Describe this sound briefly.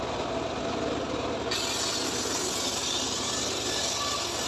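Homemade circular table saw ripping teak boards lengthwise.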